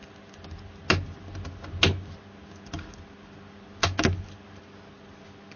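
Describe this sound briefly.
Plastic LEGO-compatible bricks and plates being pressed and snapped together by hand.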